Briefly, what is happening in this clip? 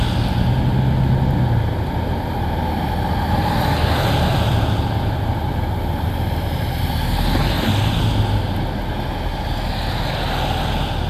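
Road traffic passing on a wet road in the rain.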